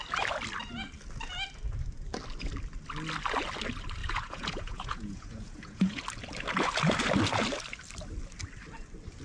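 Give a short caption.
Hooked trout splashing at the surface as it is reeled in to the shore.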